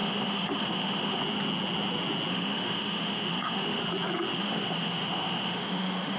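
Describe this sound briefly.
Steady, high-pitched evening chorus of calling animals.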